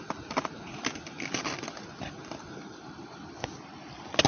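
Close rustling and crinkling handling sounds, scattered small clicks and crackles as hands work a small fish off the hook, with a louder burst of crackling near the end.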